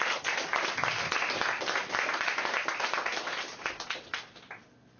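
A small audience applauding with hand claps, tapering off about four seconds in and stopping shortly before the end.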